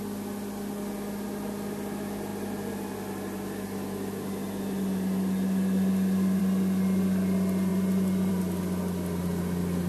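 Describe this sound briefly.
CAT wheel loader's diesel engine running steadily as it pushes snow with its plow blade.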